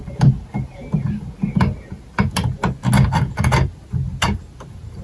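Soft, irregular clicks and taps of 3D-printed plastic parts knocking together as a flywheel cage is worked down over the flywheel motors.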